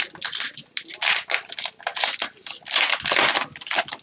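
Foil wrapper of a 2021-22 Upper Deck Artifacts hockey card pack being torn open and crinkled by hand, in a run of irregular crackles and rustles, loudest about three seconds in.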